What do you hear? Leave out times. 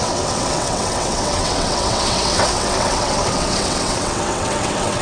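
Thick leaf squid sizzling on a WMF grill plate: a steady hiss with a few faint pops.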